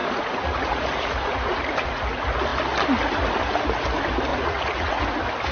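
Shallow river water sloshing and splashing steadily as a fishing net is dragged through it by hand.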